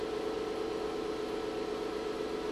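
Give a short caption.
Steady electrical hum of a 2500-watt ZVS induction heater rig running under load. One strong mid-pitched tone sits over several fainter steady tones, with no change in pitch or level.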